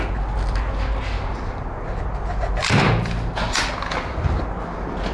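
Two sharp impact sounds: a loud knock with a brief low ring about three seconds in, then a shorter, sharper click under a second later, with a few faint ticks around them.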